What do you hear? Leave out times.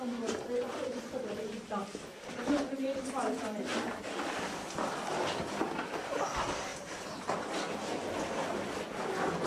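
Indistinct talking from several people, with occasional scuffs and knocks as they scramble over rock in a narrow cave passage.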